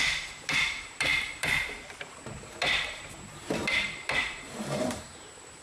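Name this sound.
hammer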